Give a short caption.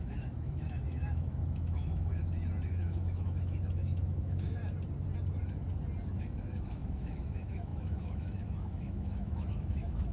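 Steady low rumble of a coach bus's engine and road noise, heard from inside the passenger cabin while the bus is moving.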